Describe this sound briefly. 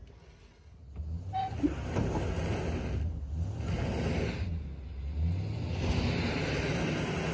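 Full-size 4x4 pickup truck's engine revving up and held at high revs under load, hitched to a car trailer.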